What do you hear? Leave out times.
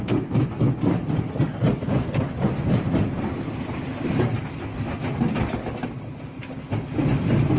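Rock crusher breaking stone.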